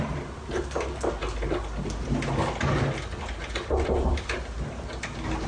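Scattered small clicks and knocks from hands working at a front door's rim cylinder lock while its two fixing screws are put back, the sharpest knock about two and a half seconds in and a pair about a second later, over a steady low hum.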